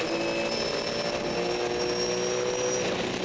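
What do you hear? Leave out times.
Race car engine heard from inside the car, pulling up through the gears in steps.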